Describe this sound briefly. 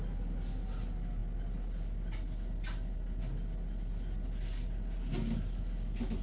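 Cabin noise of a moving bus.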